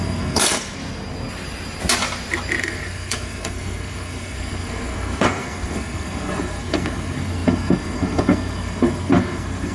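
Scattered sharp knocks and clinks of metal parts and hand tools being handled during disassembly of a rice transplanter's rotary case. A few loud single knocks come in the first half and a quicker run of lighter taps in the second half, over a low steady hum.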